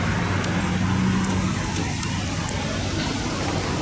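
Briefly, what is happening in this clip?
Steady low rumble of road traffic and a slow freight train moving off.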